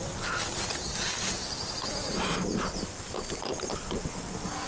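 Dry fallen bamboo leaves rustling and crackling in short bursts as someone crouching on the leaf litter shifts and handles things, over a steady high-pitched insect drone.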